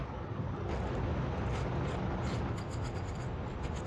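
Socket ratchet clicking rapidly as a 10mm taillight bolt is turned, the run of clicks starting a little past halfway, over a steady low rumble.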